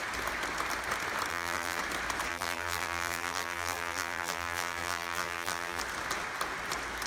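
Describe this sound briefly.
A large church congregation applauding: many people clapping together in a sustained, steady round of applause.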